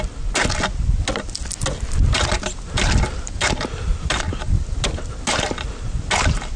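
Steel-tipped ice chisel (ice spud) chopping a hole in thin first ice, about 6 cm thick. Repeated sharp strikes on the ice, irregular at about two to three a second, with chips of ice skittering.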